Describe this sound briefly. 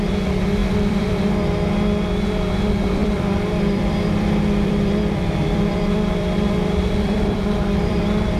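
Quadcopter drone's motors and propellers running, heard up close from the camera riding on the drone.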